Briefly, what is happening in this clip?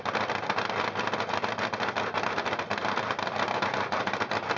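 Supercharged V8 of a 1977 top fuel dragster running steadily during a warm-up, loud enough to swamp the recording.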